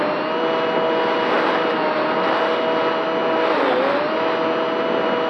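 RC airplane's motor and propeller running at a steady high-pitched whine over wind rush, heard from a camera mounted on the plane. The pitch dips briefly about three and a half seconds in, as the throttle is eased, then comes back up.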